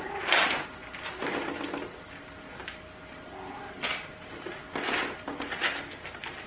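A series of short, sharp rustles and knocks as a plastic pet-food package is handled, the first one the loudest, over a faint steady hum.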